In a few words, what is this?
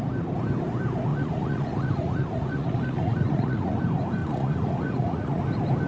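ambulance siren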